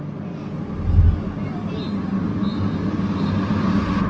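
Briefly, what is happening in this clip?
A rush of noise that swells steadily louder.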